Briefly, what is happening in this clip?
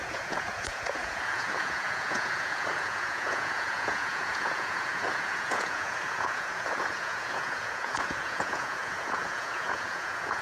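A hiker's footsteps crunching and scuffing on a dirt trail strewn with leaves and twigs, in an irregular walking rhythm.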